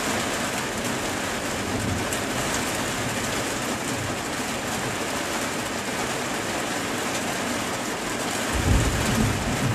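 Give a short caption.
Steady rain with rumbles of thunder from a thunderstorm.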